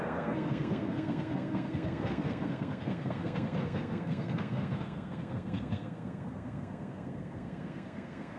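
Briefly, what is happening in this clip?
Trains running through the station.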